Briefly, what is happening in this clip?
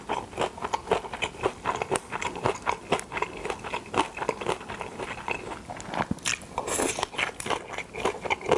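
Close-miked chewing of pressed pork slices and seasoned dried radish strips: a continuous run of quick, crunchy, wet mouth clicks and smacks.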